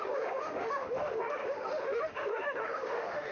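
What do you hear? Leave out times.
A pack of about fifty shelter dogs barking and yelping all at once, many voices overlapping in a dense, unbroken chorus: excited greeting barks as they are let out to meet people.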